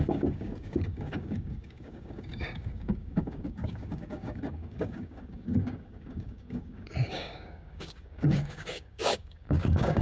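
Scattered rustling, scraping and light knocks of a cable and fish wire being pulled through a grommeted hole in a bus wall, with a few louder knocks near the end.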